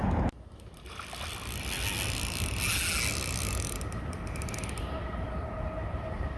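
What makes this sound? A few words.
fishing reel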